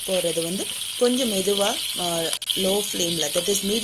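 Marinated chicken pieces sizzling steadily in oil in a non-stick tawa, with a light crackle. A voice runs over it in short phrases and is louder than the sizzle.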